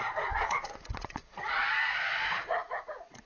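A child making silly wordless vocal noises close to the microphone, ending in a drawn-out cry of about a second, with a few sharp knocks just before it.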